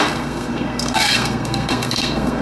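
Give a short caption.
Metal slotted spoon scraping and knocking against a large metal kadai while stirring thick, part-cooked biryani rice. There are about five short strokes, spaced irregularly.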